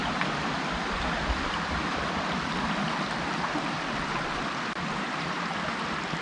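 Shallow, rocky stretch of the Buffalo River running steadily over stones in a constant rush of water.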